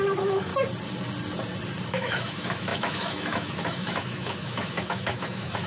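Chopped tomato sizzling in a frying pan as a spatula stirs it, with frequent clicks of the spatula against the pan.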